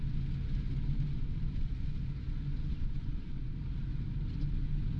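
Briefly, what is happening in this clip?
Car interior noise while driving: a steady low rumble of the engine and tyres on the road.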